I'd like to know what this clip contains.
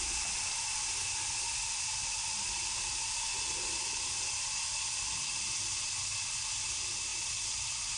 Alka Seltzer effervescent tablets sizzling
Alka-Seltzer tablets fizzing in water and fading out. Does not include the initial drop of the tablets into the water.
Recorded with a Neumann TLM 104.
water, sizzling, soda, alka-seltzer, medicine, effervescent, carbonated, sizzle, fizzle, fizz